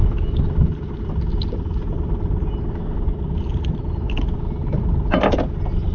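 Handling noise as a caught sheepshead is held and unhooked in a kayak: a low rumble at first, then small scattered clicks and knocks, and a brief sharp rattle about five seconds in that is the loudest sound.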